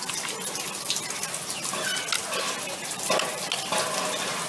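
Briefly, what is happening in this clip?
Handling of a small plastic Sony SRS-35 speaker.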